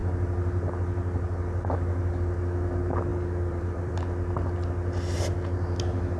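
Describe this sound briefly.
A person drinking juice from a plastic cup in one long drink.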